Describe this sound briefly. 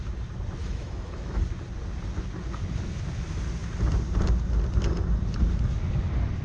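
Wind buffeting the microphone with a heavy low rumble.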